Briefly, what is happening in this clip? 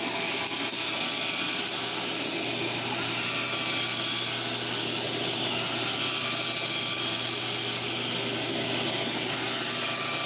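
iRobot Roomba robot vacuum running on carpet in spot-cleaning mode, its brush and suction motors making a steady whir with a constant hum.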